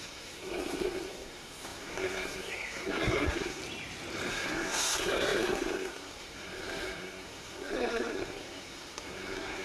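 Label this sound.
breathing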